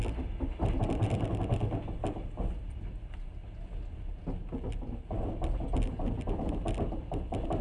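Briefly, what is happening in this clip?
Passenger train running, heard from inside the carriage.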